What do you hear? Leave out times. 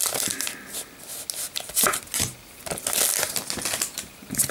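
A foil Pokémon TCG booster pack wrapper torn open and crinkled by hand.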